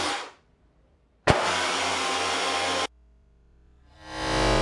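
Two Harbor Freight 12-volt compact tire compressors running together to fill the HydroCannon's air bladder, a steady mechanical buzz. The buzz fades out, comes back in with a click about one and a half seconds in, and cuts off abruptly about three seconds in; near the end a louder sound swells up and fades.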